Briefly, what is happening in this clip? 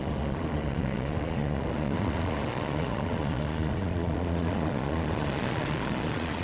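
Griffon 1200TD hovercraft running at speed: its pair of MAN diesel engines and variable-pitch propellers make a loud, steady drone with a low pitched hum, over a continuous rushing noise.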